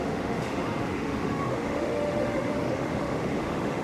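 Seoul Metro Line 9 subway train running, heard from inside the carriage: a steady rumble of wheels on rail, with two brief clicks, about half a second in and near the end.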